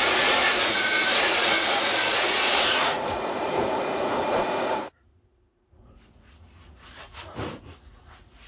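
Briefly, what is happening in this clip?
A sharp knock.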